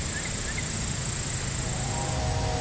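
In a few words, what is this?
insect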